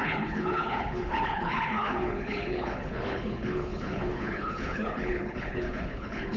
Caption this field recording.
eavesdropping from the renaissance court on a senior citizen belly dancing class